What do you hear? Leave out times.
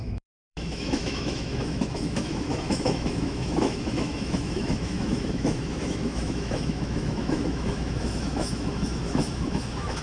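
Passenger train running along the track, heard from a coach: a steady rumble with the wheels clacking irregularly over rail joints.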